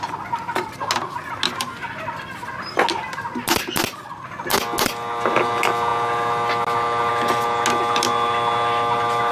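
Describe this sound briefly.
Sharp clicks and knocks of wood slats and tools being handled as slats are fitted and fixed onto a wooden lounger frame, many coming in quick pairs.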